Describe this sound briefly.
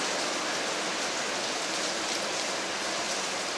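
Heavy rain falling in a steady hiss, getting slightly quieter over time.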